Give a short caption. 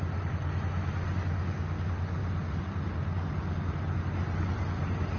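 Water well blowing out a tall column of muddy water and spray, a loud steady rush with a deep rumble underneath.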